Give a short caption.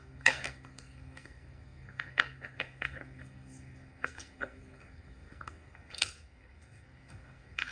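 Scattered clicks, knocks and rattles of a pole saw's chain, guide bar and plastic side cover being handled and fitted together by hand.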